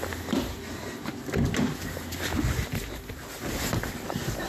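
A few sharp knocks and thumps, the loudest about half a second in and another near the end, as a car door is handled and someone climbs into the driver's seat of a 2013 Toyota RAV4 EV.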